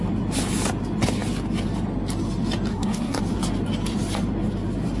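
Fan-kit packaging being handled: light rustles and small clicks of paper and card, with two sharper taps about a second in and near the end, over a steady low hum.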